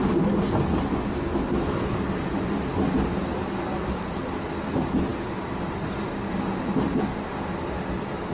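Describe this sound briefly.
Stockholm Tvärbanan light-rail tram running along its track, with a steady rumble of wheels and motors and scattered knocks from the track.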